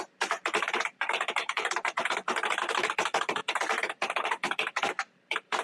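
Fast typing on a computer keyboard: a dense run of rapid keystrokes, with a short pause about five seconds in before a few more keys.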